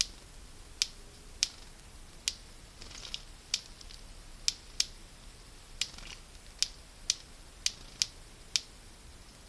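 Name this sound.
clicks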